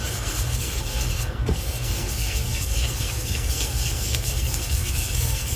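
Soft, steady rubbing of an ink blending brush worked in circles over a paper tag.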